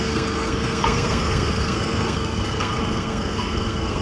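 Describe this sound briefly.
Straw-processing machinery, a conveyor feeding a drum machine, running steadily: an even mechanical hum with a held low tone and a faint high whine, and a couple of light clicks.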